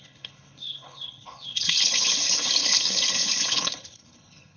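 Water pouring in a steady stream into a rice cooker's inner pot of washed rice. The stream starts about two seconds in and stops about two seconds later, then starts again at the very end. This is water being added to the rice to set the level before cooking.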